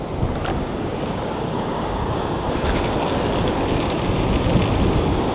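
Wind rushing across the microphone over the steady wash of ocean surf, with a faint click about half a second in and another near the end.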